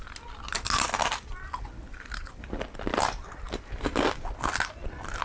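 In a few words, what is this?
chip chewing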